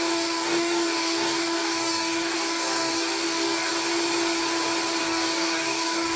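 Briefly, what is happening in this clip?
Countertop blender motor running steadily while blending a smoothie.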